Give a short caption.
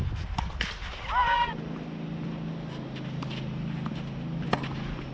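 Tennis balls struck by rackets during a doubles rally, giving a few sharp pops.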